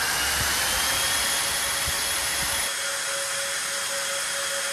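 Four 40×28 mm Delta server fans on a 3D printer frame running at high speed: a steady rush of air with a thin high whine. The low rumble underneath drops away about two and a half seconds in.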